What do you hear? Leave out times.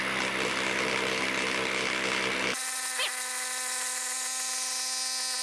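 Skil 12V brushless impact driver hammering as it bores a spade bit through pressure-treated lumber, a steady rattling buzz.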